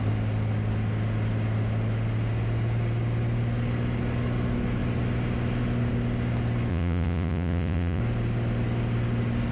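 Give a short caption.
Beechcraft A36 Bonanza's piston engine droning steadily at low power through the landing, with a single low hum.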